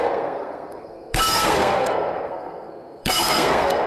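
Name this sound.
revolver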